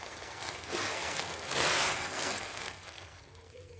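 Black plastic trash bag rustling and crinkling as it is handled and shaken out, in soft swells that die down near the end.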